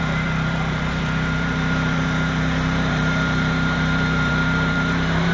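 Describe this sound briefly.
An engine running steadily at constant speed.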